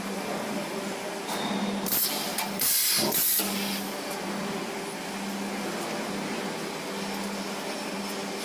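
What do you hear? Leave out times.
C-frame rivetless riveting machine humming steadily.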